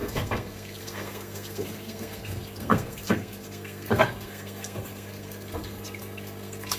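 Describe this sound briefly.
Pliers crimping and snapping off leftover plastic from the cut edge of an IBC tote's top, with scattered clicks and cracks.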